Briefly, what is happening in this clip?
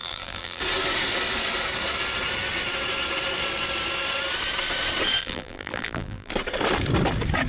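Power ice auger drilling a hole through lake ice.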